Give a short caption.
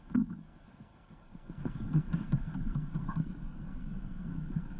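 Scattered knocks and handling clatter in a small fishing boat.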